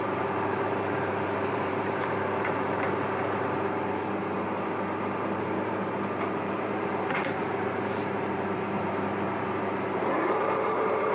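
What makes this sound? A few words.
lathe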